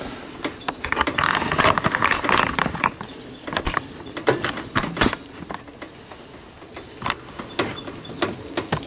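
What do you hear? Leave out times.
Metal clicks and clinks from parts being handled on a Harley-Davidson Evolution engine case on a steel bench.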